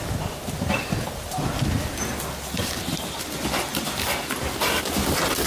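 Hoofbeats of a bay mare cantering on a soft arena surface, thudding irregularly and growing louder as she comes close, with sharp clicks among the strides near the end.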